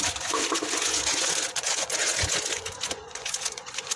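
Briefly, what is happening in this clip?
Plastic bag of ice cubes crinkling as the ice is tipped out, with cubes clinking and rattling into clear plastic cups in a dense run of small clicks and rustles.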